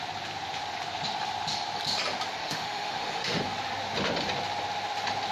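Mitsubishi Canter truck's diesel engine idling steadily, with a few sharp knocks and clicks of hands working on the rear bumper and number plate.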